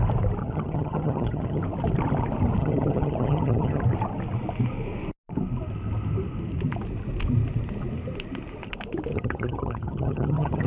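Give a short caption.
Muffled underwater rushing and gurgling, typical of a diver breathing through a regulator and exhaling bubbles.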